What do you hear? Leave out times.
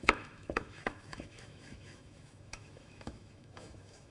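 Wooden spatulas knocking against a pan as a whole roast chicken is shifted in it: a few scattered sharp knocks.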